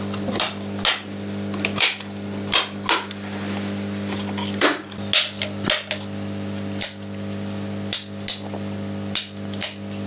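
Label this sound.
toggle switch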